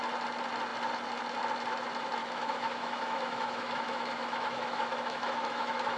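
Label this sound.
drill press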